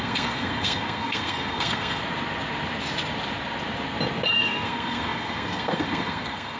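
Bundle of dry firewood sticks being handled and set down, with light clicks and then a sharp knock that rings briefly about four and a half seconds in, and a second, smaller knock over a second later.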